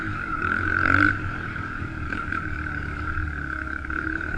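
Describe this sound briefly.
Honda XR100R dirt bike's single-cylinder four-stroke engine running under way, revving up and down repeatedly with the throttle, heard through a helmet-mounted camera.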